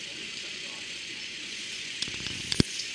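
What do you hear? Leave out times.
Indistinct chatter of a crowd of spectators in an open field, with no words standing out.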